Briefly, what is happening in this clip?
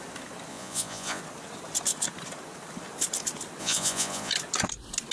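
Scattered light clicks and taps of small metal parts being handled, irregular and unhurried.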